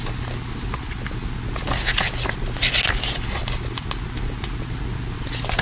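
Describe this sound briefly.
Pages of a paper booklet being turned by hand.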